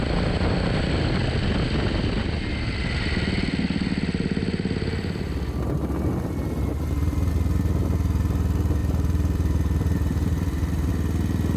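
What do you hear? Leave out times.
Royal Enfield Classic 500 single-cylinder engine, fitted with a 535cc big-bore kit and aftermarket exhaust, running at low speed on the move.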